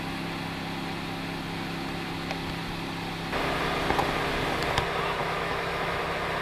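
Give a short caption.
An engine running steadily at a constant pitch, with a few light knocks.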